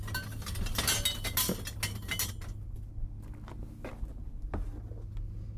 Sound effects > Objects / House appliances
Junkyard Foley and FX Percs (Metal, Clanks, Scrapes, Bangs, Scrap, and Machines) 128
Ambience, Bang, Junk, Metal, Metallic, Robot, waste